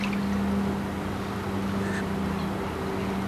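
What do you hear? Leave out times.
Dogue de Bordeaux puppy paddling and pawing in a shallow plastic kiddie pool, with a few small splashes and sloshes of water. A steady low hum runs underneath, breaking off briefly a few times.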